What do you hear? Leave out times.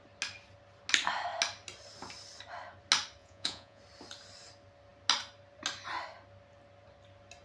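Metal spoon and fork clinking and scraping against a ceramic plate, a dozen or so sharp clicks, with noodles slurped in between.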